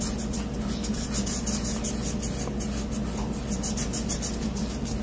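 Felt-tip markers scratching on paper in quick, repeated back-and-forth colouring strokes, faint.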